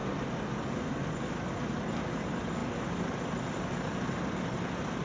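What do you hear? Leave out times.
Loaded Kenworth logging trucks running past with a steady diesel engine drone.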